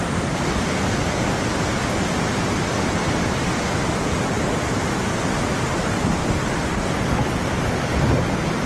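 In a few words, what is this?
river rapids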